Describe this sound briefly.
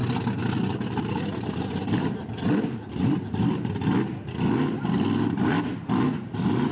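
Supercharged 540 cubic-inch big-block V8 on alcohol with a 14-71 blower, revving hard again and again as the mud truck drives through the bog.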